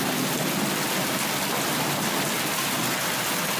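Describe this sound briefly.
Hail falling steadily, a dense hiss of small pellets ticking on the ground and surroundings.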